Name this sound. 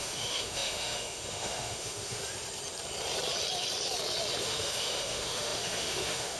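RC truck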